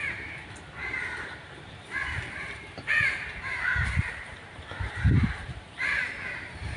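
Several crows cawing again and again, their calls overlapping. A few low thumps sound in between, the loudest about five and a half seconds in.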